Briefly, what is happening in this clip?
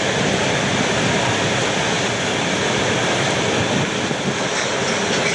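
A long heavy freight train passing.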